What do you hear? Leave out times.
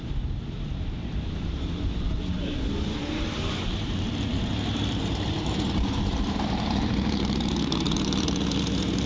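Formula Offroad hill-climb buggy's V8 engine at high revs, surging up and down over and over as the paddle tyres spin on loose gravel.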